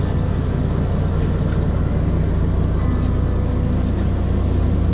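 Fishing boat's engine running steadily: a deep, even low rumble with a few steady tones above it.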